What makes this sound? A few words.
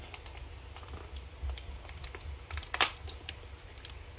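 card packaging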